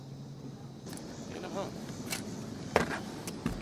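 Handling knocks from the camera being picked up on the boat: a sharp knock about three seconds in and a dull thump shortly after. A low steady hum stops about a second in.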